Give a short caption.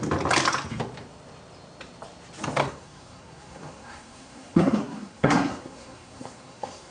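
Large plastic frunk tub being pried out of a car: plastic clips popping, scraping and rattling as it comes free.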